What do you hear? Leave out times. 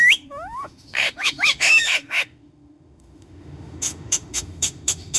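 Male Indian ringneck parakeet chattering in repeated bursts of quick, high calls, with short pauses between bursts.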